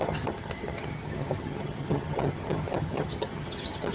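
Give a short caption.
Screwdriver undoing the screws on the underside of a plastic keyboard: a string of irregular small clicks and taps as the metal tip seats in the screw heads and knocks against the plastic case.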